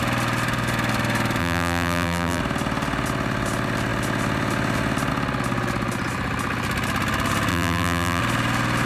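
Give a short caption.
Single-cylinder diesel engine of a two-wheel walking tractor running steadily under load, pulling a loaded trailer through sticky mud.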